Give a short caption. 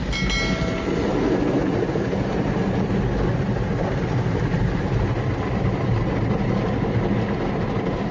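Automatic car wash heard from inside the car's cabin: water spray and rotating brushes drumming steadily on the windshield and body.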